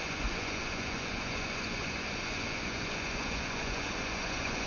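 Whitewater rapids: a steady rush of churning river water, with a few low bumps.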